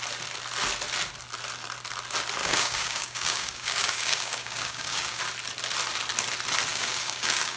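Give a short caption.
Clear plastic bags crinkling as they are handled: a bag of diamond painting drills is pulled open and the small zip-lock bags of drills are spread out and sorted.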